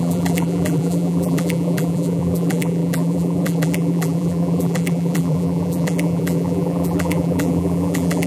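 Turboprop airliner engine and propeller droning steadily in cruise, heard inside the cabin as a constant low hum over a rushing roar. Scattered faint sharp clicks run over it.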